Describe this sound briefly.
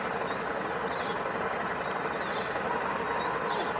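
Gull chicks peeping with many short, high cheeps over and over, against a steady rushing background noise.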